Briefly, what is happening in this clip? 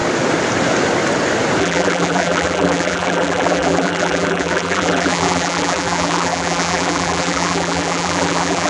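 Small waterfall and rocky mountain stream rushing steadily, loud and close.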